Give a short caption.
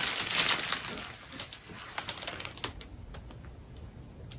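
Gift wrapping being crinkled and torn open by hand.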